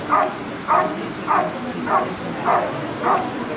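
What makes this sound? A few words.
dog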